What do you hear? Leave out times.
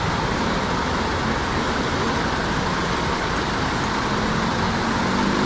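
City road traffic: a steady rush of passing vehicles.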